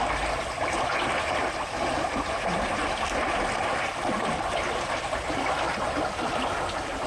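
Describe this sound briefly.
Shallow water trickling and splashing steadily over rocks in a small rocky stream.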